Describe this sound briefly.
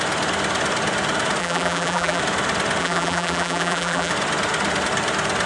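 Kearney & Trecker horizontal milling machine running with its spindle at 550 RPM and the table on power feed, a half-inch ball end mill cutting a finger groove into a cast iron straight edge. Steady machine running with gear whine.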